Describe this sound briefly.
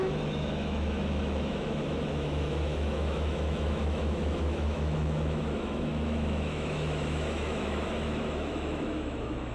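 Diesel multiple-unit train pulling in alongside the platform.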